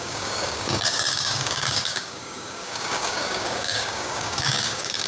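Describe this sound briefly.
Electric hand mixer running steadily as its beaters mash hot boiled potatoes in a speckled enamel pot, with frequent sharp clicks and knocks as the beaters strike the pot.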